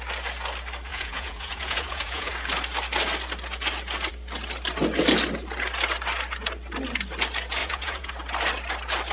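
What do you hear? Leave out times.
Paper building plans rustling and crackling as they are unrolled and handled, many short crackles, over a steady low electrical hum.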